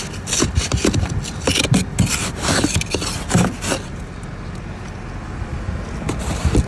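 Plastic ice scraper and snow brush scraping and brushing snow and ice off a car's side mirror and body: a quick run of irregular scraping strokes in the first half, then quieter, with a few more strokes near the end.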